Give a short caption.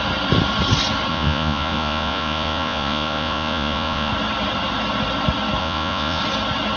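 Cat chewing on a celery stalk close to the microphone.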